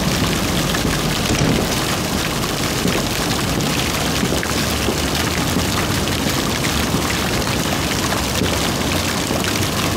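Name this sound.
water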